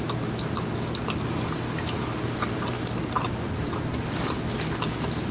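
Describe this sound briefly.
A person quietly chewing a mouthful of garlic bread, with faint wet mouth clicks scattered throughout, over a low steady hum.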